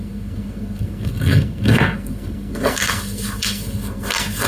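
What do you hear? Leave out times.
A heated kitchen knife cutting through a banana and knocking on the worktop: a series of short chops and scraping strokes.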